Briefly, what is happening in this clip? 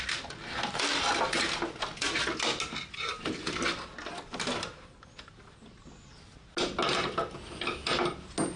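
Irregular rustling and clattering as loose wiring is pulled out of a car's engine bay, wires and connectors knocking against the metal bodywork.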